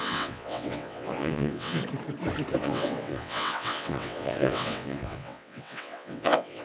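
Water slapping and splashing against the hull of a small fishing boat at sea, in uneven surges, with wind on the microphone. A single sharp knock about six and a half seconds in.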